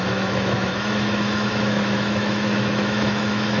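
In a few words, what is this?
motor hum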